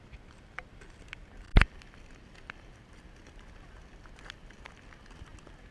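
Boots crunching on glacier ice as people walk, a scatter of sharp, irregular crunches. A single loud thump comes a little under two seconds in.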